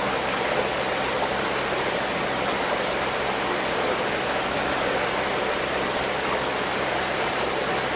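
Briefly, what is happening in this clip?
Steady, even rushing noise that does not change or break, like running water.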